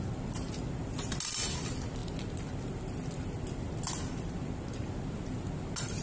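Tableware clinking a few times as food is handled at the table: a short clatter about one and a half seconds in, then single sharp clinks around four and six seconds in.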